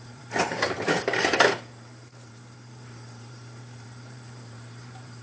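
A metal spoon clinks and scrapes for about a second, starting about half a second in, as a scoop of solid vegetable shortening is dug out for the skillet. A steady low hum sits underneath.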